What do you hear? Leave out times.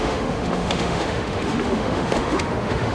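Steady rush of strong wind on the microphone over river water, with a few sharp clicks and taps.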